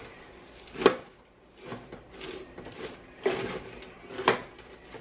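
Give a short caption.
A spoon stirring caramel-coated popcorn in a large roasting pan: irregular scraping and rustling.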